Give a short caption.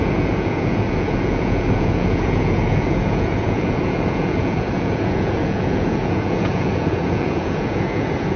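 Car driving slowly over a snow-packed road, heard from inside the cabin: a steady low rumble of engine and tyres.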